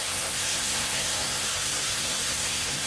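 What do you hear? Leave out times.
Seafood sizzling as it is stir-fried in a frying pan on a portable gas stove.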